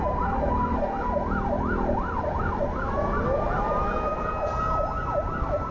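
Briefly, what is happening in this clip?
Several emergency-vehicle sirens sounding at once over a low steady rumble.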